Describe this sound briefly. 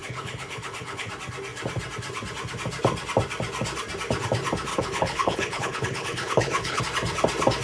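Metal spoon scraping and pressing mashed banana pulp against a stainless-steel mesh sieve.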